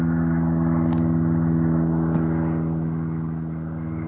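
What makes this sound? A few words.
mechanical hum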